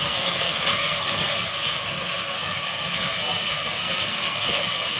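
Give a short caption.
Spice masala of ground spices and cumin seeds sizzling in hot oil in a pot, being fried down, while a wooden spoon stirs it and knocks on the pot now and then.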